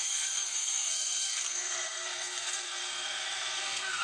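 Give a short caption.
Small benchtop table saw running with a steady high whine.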